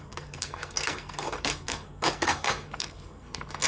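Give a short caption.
Thin clear plastic film crackling and crinkling in irregular bursts as it is picked at and peeled back off a plastic chocolate tray. The seal is very strong and comes away in stages.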